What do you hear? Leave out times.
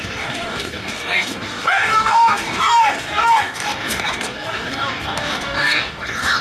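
A basketball being dribbled on an outdoor hard court, a series of sharp bounces through the whole stretch.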